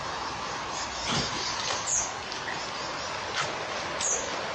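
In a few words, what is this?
bird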